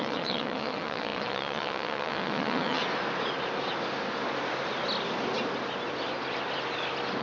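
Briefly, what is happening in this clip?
Many small birds chirping continually over a steady, buzzing hiss.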